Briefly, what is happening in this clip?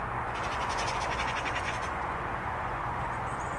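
Eurasian magpies chattering.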